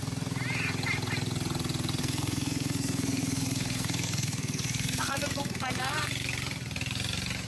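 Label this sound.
boat engine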